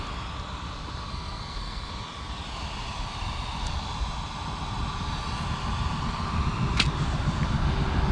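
Low wind rumble on the microphone while an RC touring-car chassis is handled, with a faint steady hum and a single sharp click about six and a half seconds in.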